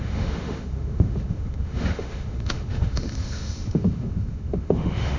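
Wind rumbling on the microphone and water against a plastic kayak hull, with a few light clicks and knocks from handling the rod and tackle.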